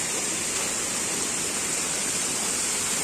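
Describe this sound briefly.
Steady rushing of a small stream of water tumbling over rocks.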